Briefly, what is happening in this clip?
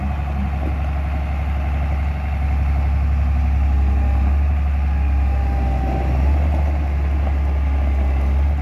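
Caterpillar M318C wheeled excavator's diesel engine idling steadily, with a constant low rumble.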